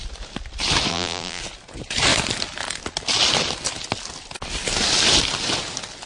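Footsteps crunching through dry fallen leaves, about five steps with crackling rustle on each and softer rustling between.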